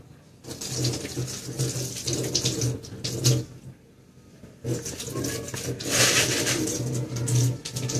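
Water running and splashing in a plastic basin, in two spells of about three seconds each, starting just under a second in and pausing briefly around four seconds in.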